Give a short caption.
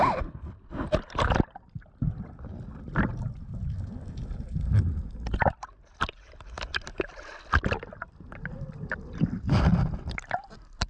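Muffled underwater water noise through a camera housing: irregular sloshing and gurgling surges, with sharp knocks and clicks, while a speared amberjack is handled on the spear line.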